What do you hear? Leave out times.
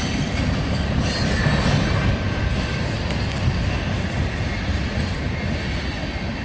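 Freight cars' steel wheels squealing high on the rails and clacking over the track as the last cars of a freight train roll past.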